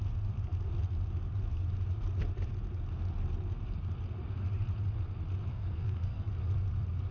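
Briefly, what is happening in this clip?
Steady low rumble of a moving bicycle ride: wind buffeting the microphone and tyres on the path.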